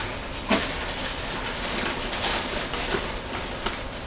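A cricket chirping in a fast, even train of high chirps, with faint handling rustle of paper packing and a light knock under a second in.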